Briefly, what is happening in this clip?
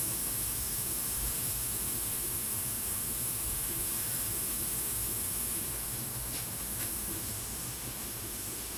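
Harbor Freight double-action, suction-feed airbrush spraying paint.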